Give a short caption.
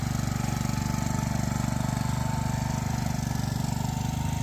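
Wheel Horse garden tractor engine running steadily as it drives through deep mud.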